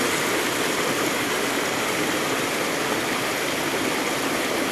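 Water rushing over and between rocks in a shallow, rocky stream's rapids: a steady, even rush.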